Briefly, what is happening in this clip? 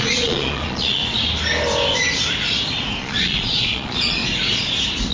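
Birds chirping and tweeting over and over in quick short notes.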